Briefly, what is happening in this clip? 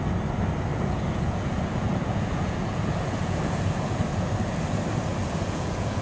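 Steady low rumble of the Great Lakes freighter Herbert C. Jackson's machinery as it passes close by, with a faint steady hum, mixed with wind on the microphone.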